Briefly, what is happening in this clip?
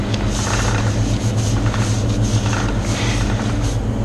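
Stiff-bristled hand brush scrubbing a dirtbike's knobby tyre and spoked wheel rim.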